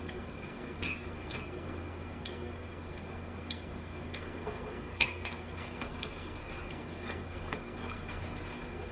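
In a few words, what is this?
cutlery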